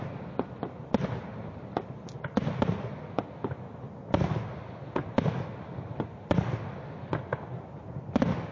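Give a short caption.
Aerial fireworks display.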